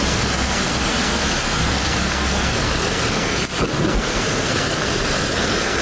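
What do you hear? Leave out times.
Waterfall pouring into a deep rock pool: a steady, loud rush of falling water.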